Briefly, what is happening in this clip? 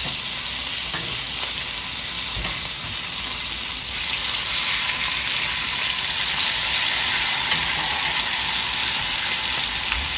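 Two ribeye steaks sizzling steadily in a hot cast-iron grill pan, with scattered clicks of metal tongs as the steaks are moved and turned.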